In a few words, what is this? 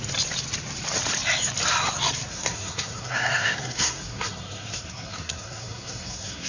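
monkey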